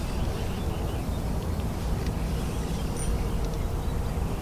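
Wind rumbling on the microphone, an uneven low noise, with a few faint high ticks scattered through it.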